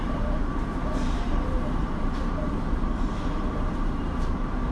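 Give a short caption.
A Tokyo Metro Marunouchi Line 02 series subway train standing at the platform, its equipment running with a steady low rumble and a thin, steady high whine over it.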